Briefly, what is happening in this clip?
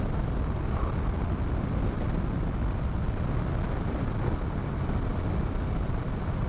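Riding wind rushing over the microphone, mixed with a Honda CBR500R's parallel-twin engine running at road speed: a steady, loud rush with no pauses.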